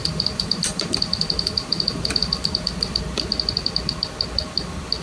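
Function generator's amplitude control being turned step by step, giving a faint, rapid, uneven run of short high-pitched ticks, one for each step, with a few sharper clicks among them. The ticks stop shortly before the end.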